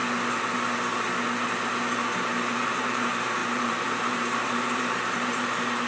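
Small belt-driven bench lathe running at a steady speed under its electric motor, a constant hum, while an abrasive pad is held against the spinning ear cap.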